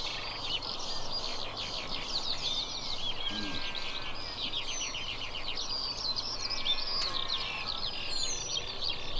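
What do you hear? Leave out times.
Outdoor birdsong: several small birds singing and calling together, a steady stream of quick trills, chirps and rapid repeated notes, over a low steady rumble.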